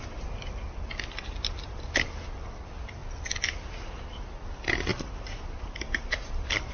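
Taxus Wisdom bushcraft knife shaving thin curls off a wooden stick to make a feather stick: about a dozen short, crisp scraping strokes at uneven intervals.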